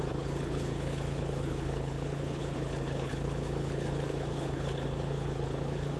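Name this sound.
tractor engine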